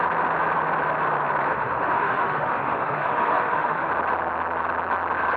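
Two-stroke moped engine running at steady speed while riding on a gravel road, under a constant rush of wind and tyre noise. The engine note drops a little around the middle and then holds steady.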